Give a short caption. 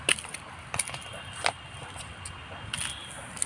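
Steady low rumble of distant road traffic.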